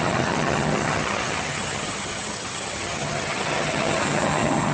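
Shockwave jet truck's three Pratt & Whitney J34 jet engines running at full afterburner as the truck launches and makes its pass down the drag strip: a loud, even rushing noise with no letup.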